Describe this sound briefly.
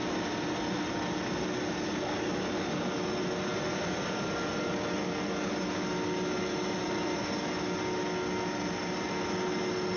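Large PE pipe extrusion line running: a steady, loud machinery drone from the extruder drive, blowers and cabinet fans, with several steady hum tones over it.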